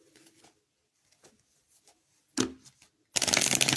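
Tarot cards being handled: faint small clicks, a single knock about two and a half seconds in, then from just past three seconds a loud, rapid shuffling of the deck.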